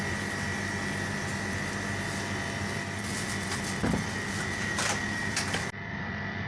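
Steady low machine hum with a thin high whine over it. A single thump comes about three and a half seconds in, followed by a few light clicks.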